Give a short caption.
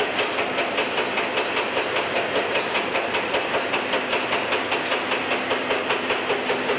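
Fully automatic wet wipes production and packaging line running at speed: a loud, fast and very even mechanical clatter of repeated knocks over a steady hiss.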